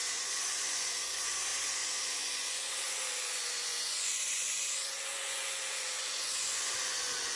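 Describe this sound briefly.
Electric random orbital sander running steadily, sanding a padauk wood hatchet handle.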